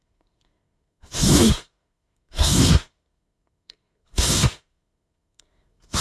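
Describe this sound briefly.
Five short, hard puffs of breath blown by mouth through the holes of a TarGuard cigarette filter to clear out tar and debris.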